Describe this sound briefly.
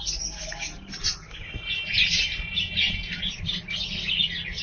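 Parrot nestlings cheeping continuously in a dense, high-pitched chatter, with small clicks and scrapes.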